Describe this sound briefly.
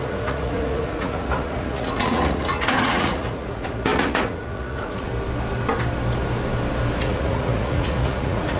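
Knives, a wooden mallet and other tools clinking and knocking against a stainless-steel table and shelves as they are handled and set down, at irregular moments over a steady background hum.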